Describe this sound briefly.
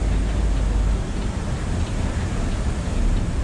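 Volvo B9R multi-axle coach under way, heard from inside the cabin: a steady low rumble of engine and road noise.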